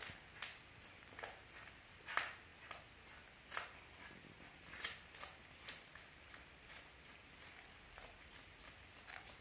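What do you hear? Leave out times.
Fennec fox chewing raw carrot pieces.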